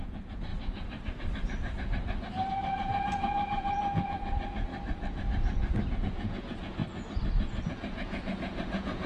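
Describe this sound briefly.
BR Standard Class 2 2-6-0 steam locomotive 78022 approaching under steam with rapid exhaust beats.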